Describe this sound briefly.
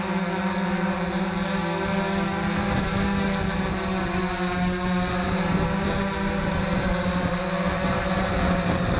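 DJI F550 hexacopter's six brushless motors and propellers, heard from on board, running with a steady high hum.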